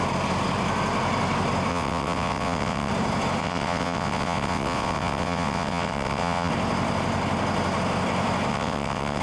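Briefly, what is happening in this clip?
Diesel locomotive engine running steadily close by, a deep even drone.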